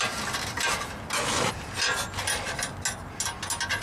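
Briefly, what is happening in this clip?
Intermittent metallic clinks, scrapes and rattles of hand tools on exhaust pipe fittings as a new resonator pipe and its clamps are fitted to a 2006 Toyota Corolla's exhaust.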